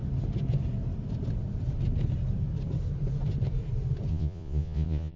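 Steady low engine and road rumble heard from inside a car's cabin while driving, with a few faint clicks over it. The sound changes abruptly near the end.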